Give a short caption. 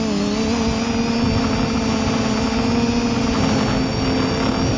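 TBS Discovery quadcopter's four brushless motors and propellers buzzing steadily, heard from the GoPro on its frame.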